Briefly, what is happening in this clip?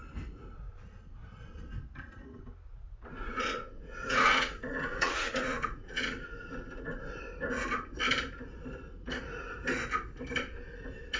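A man breathing and gasping with exertion during pull-ups on wooden wall bars, in many quick, repeated breaths.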